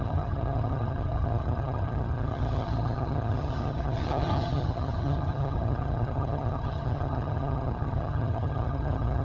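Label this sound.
paper booklet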